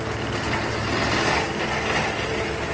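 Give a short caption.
Bobcat compact track loader's diesel engine running steadily.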